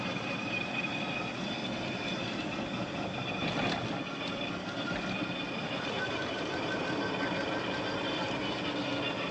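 36-volt EZGO electric golf cart driving on pavement downhill at about 18 mph: a steady high whine over an even rumble of tyre and body noise.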